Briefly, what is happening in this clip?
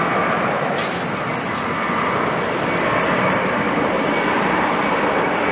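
Boeing 767-300ER airliner's twin jet engines running as it rolls along the runway: a steady, loud noise with a thin steady whine above it.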